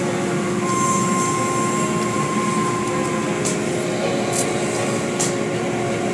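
Automatic car wash heard from inside the car: water spraying and hanging cloth strips sweeping over the windshield, over a steady hum of the wash machinery, with a few short hissing bursts of spray in the second half.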